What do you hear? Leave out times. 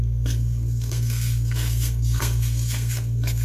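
Dried, sky-blue dyed baking soda chunks crushed and crumbled between the fingers: a continuous run of dry crunches and crackles.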